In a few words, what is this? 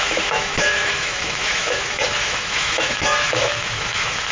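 frying pan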